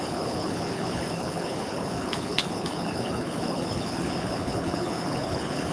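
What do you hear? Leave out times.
Insect trilling: a high-pitched, fast-pulsing buzz in long phrases separated by short breaks, over steady low background noise, with a few faint sharp clicks.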